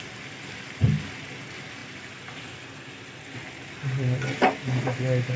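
Sliced onions sizzling as they fry in oil in an aluminium kadai, with a single knock about a second in.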